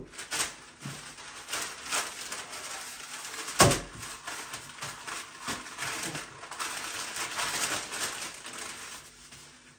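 Sheets of baking paper rustling and crinkling as they are handled and laid out on a countertop, with a few dull knocks, the loudest about three and a half seconds in.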